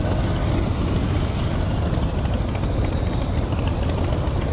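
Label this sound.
motorcycle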